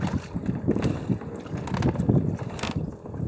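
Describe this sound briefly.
Wind rumbling and buffeting on the microphone aboard a small fishing boat at sea, with a faint steady hum beneath.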